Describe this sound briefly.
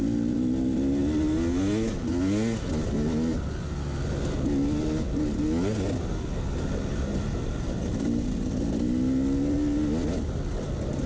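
Off-road vehicle engine under load on a trail, revving up and easing off again and again.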